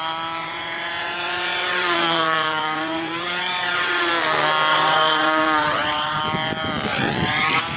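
Control-line Super Clown model airplane engine running steadily at a high pitch, its note dipping and rising every couple of seconds as the plane circles past. Near the end, rumbling gusts of wind hit the microphone.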